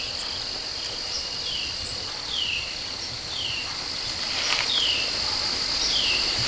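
Steady high insect trill, with a short falling chirp repeating about once a second.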